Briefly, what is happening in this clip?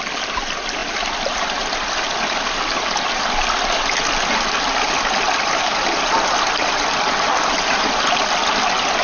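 Small garden-pond waterfall trickling and splashing steadily into the pond.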